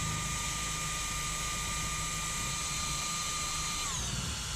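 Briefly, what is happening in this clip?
Cordless drill spinning a BMW K100 alternator on the bench, a steady high whine while it drives the alternator, which is charging at about 13 amps.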